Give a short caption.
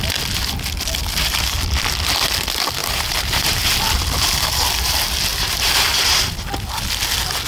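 Clear plastic wrap on a pizza crinkling and tearing as it is cut with a knife and peeled off, with many small crackles.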